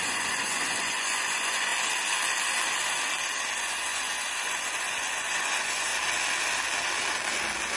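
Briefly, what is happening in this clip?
Gasless MIG welding arc burning on aluminium plate, fed by a MultiPro MIG-MMA/TIG 160 inverter welder set at 70 A.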